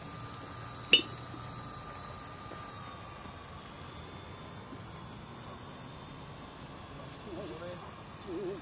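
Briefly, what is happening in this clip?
The motors of a radio-controlled scale model of a Short S.26 four-engined flying boat whine. The pitch rises early as the model speeds up across the water and lifts off.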